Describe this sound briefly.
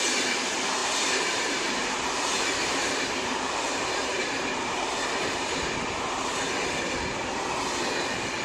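Electric locomotive-hauled Intercités passenger train passing through the station.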